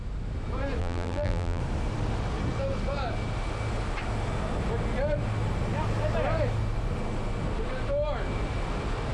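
Steady rushing wind and the drone of the propeller engine through the open door of a small jump plane in flight, with brief voices breaking through the noise now and then.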